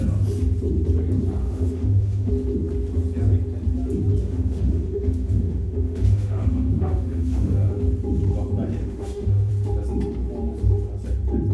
berlin, paul-lincke-ufer: hardwax - the city, the country & me: hardwax record store
the city, the country & me: march 10, 2011
Berlin, Germany, 10 March, 18:04